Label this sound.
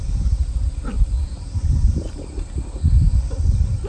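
puppy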